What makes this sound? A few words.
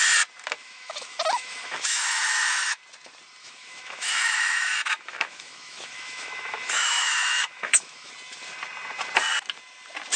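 cordless drill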